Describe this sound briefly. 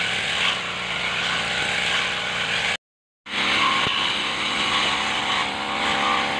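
Backpack brush cutter's engine falls back to idle.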